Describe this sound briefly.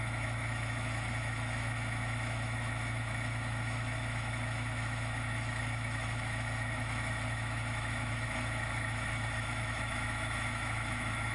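Kawasaki Vulcan 900 motorcycle's V-twin engine running on the move, a loud steady drone at an unchanging pitch.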